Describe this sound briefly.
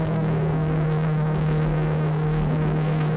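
Motorcycle engine running steadily at road speed under a constant rush of wind and road noise, heard from the bike itself.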